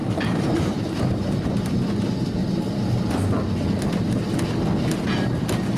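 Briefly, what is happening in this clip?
1902 cable-hauled Great Orme Tramway car running on its rails: a steady low hum and rumble with scattered clicks and knocks of wheels on track.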